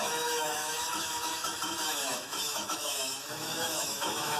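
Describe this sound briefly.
Handheld electric power tool running on the steel framework, its motor pitch rising and falling as it is worked.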